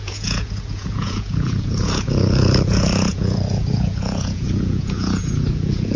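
Tabby-and-white domestic cat purring steadily, a low rumble, while it is stroked on the head and under the chin.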